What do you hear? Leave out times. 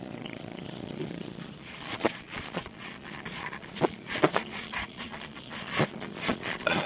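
A low, steady rumble.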